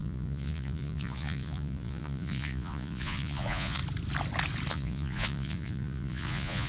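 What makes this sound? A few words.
wind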